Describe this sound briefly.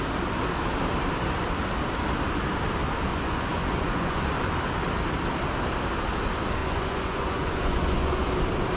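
Steady rumble of road traffic on the bridge overhead, mixed with the river's flow, holding at an even level throughout.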